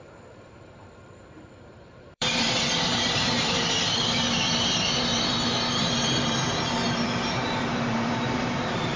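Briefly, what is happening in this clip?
Trenitalia D.445 diesel locomotive passing with an E.464 electric locomotive in tow: the diesel engine's steady drone under a loud hiss of wheel and rail noise, with wheel squeal.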